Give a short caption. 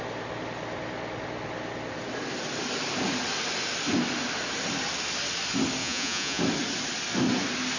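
Steam locomotive No.85 Merlin, a three-cylinder compound 4-4-0, pulling away with its train.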